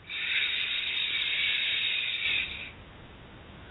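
A woman's long in-breath close to the microphone, a soft breathy hiss lasting about two and a half seconds and fading away, taken as the inhale of a guided breathing exercise.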